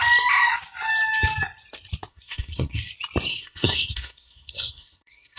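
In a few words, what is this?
rooster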